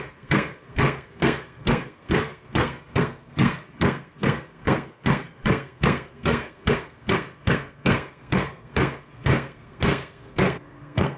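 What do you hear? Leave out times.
Meat tenderizer mallet pounding raw steaks on a plastic cutting board.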